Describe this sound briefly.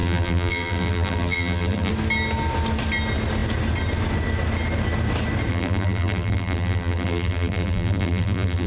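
Diesel locomotives of a CSX freight train running past close by, a steady deep engine rumble with the wheels on the rail.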